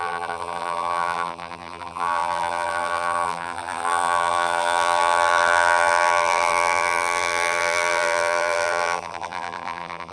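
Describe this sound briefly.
Sound-equipped model steam locomotive, a 4-8-4 in American Freedom Train livery, sounding its chord whistle through its onboard speaker in three blasts: long, short.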